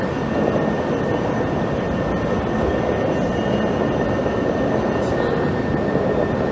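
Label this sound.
vehicle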